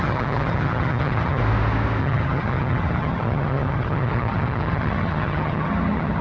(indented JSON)
{
  "title": "velbert, langenberg, dr.hans karl glinz str, autotunnel - velbert, langenberg, dr.hans karl glinz str, autotunnel 03",
  "description": "mono richtmikrophon aufnahme in autotunnel, morgens\nsoundmap nrw: social ambiences/ listen to the people - in & outdoor nearfield recordings",
  "latitude": "51.35",
  "longitude": "7.12",
  "altitude": "130",
  "timezone": "GMT+1"
}